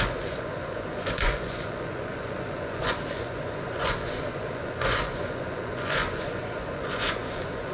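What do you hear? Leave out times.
Kitchen knife cutting a peeled onion on a wooden board.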